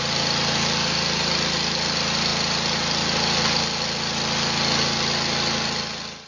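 Hud-Son Oscar 36 portable band sawmill's engine running steadily, not in a cut, then fading out quickly and cutting off just before the end.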